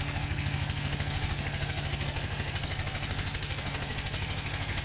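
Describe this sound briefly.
Log band sawmill running steadily and sawing through a teak log: a constant low machine drone under the hiss of the blade in the wood.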